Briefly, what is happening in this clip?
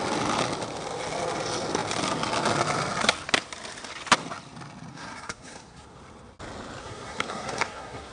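Skateboard wheels rolling hard over stone pavement and grinding along a granite ledge, broken by a few sharp cracks of the board popping and slapping down.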